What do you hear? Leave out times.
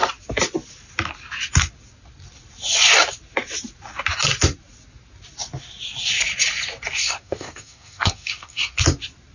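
Tarot cards being flipped and slid off two hand-held decks one at a time.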